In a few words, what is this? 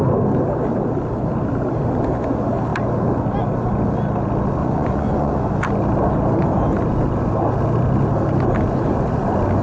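jet aircraft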